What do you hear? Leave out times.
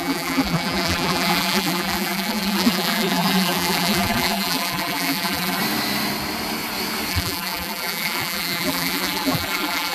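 Large agricultural spray drone in flight, its rotors giving a steady drone with a thin high motor whine.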